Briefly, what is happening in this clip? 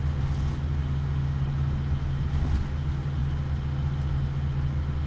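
Scania OmniCity bus's diesel engine and drivetrain heard from inside the passenger saloon while under way.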